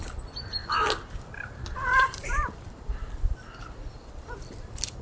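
Cats caterwauling in a scuffle as a tomcat grabs a female: one cry falling in pitch about a second in, then a few short cries around two seconds in.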